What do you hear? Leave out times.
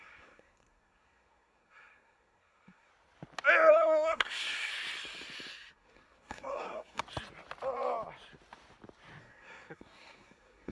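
Two men yelling and grunting as they spar with wooden sticks.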